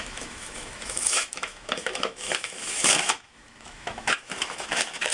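Cardboard toy box being torn open by hand: rustling, crinkling and ripping, loudest about three seconds in, then lighter crackling as the torn pieces are handled.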